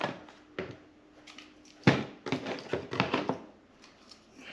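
Supply containers and a syringe being handled and set down on a table: a series of light knocks and taps. There are two in the first second, then a quicker run of them about two seconds in.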